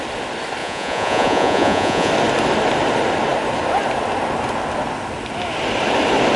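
Sea waves breaking and washing up a pebble beach. The surf swells louder about a second in and again near the end.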